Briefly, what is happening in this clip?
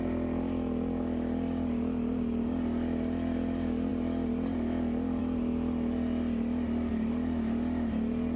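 Can-Am Outlander ATV's V-twin engine running as the quad rides along a trail.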